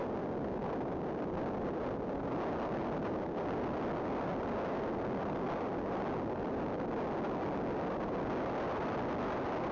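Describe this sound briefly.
Wind buffeting the microphone of camera glasses worn by a cyclist riding along a street, a loud steady rush, with traffic noise mixed in.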